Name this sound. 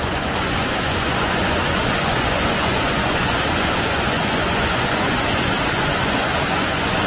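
waterfall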